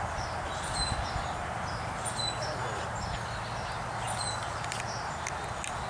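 Small bird chirping in short falling notes, about one a second, over a steady outdoor hiss. A loud, brief rasping noise comes near the end.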